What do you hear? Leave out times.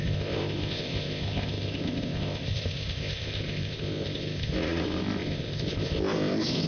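Dirt bike engine revving under load as the bike pushes through a river crossing, with water churning around the front wheel.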